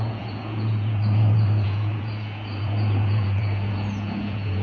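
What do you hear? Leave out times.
Military propeller aircraft flying overhead.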